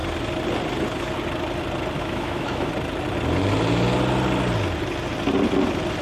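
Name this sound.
vehicle engine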